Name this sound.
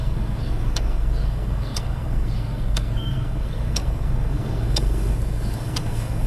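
clock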